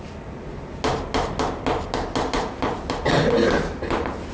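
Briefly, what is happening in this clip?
Chalk writing on a chalkboard: quick runs of sharp taps and short scrapes as each stroke is made, in bursts with brief pauses between words.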